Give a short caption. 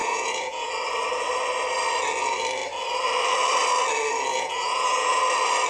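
Red howler monkey howling.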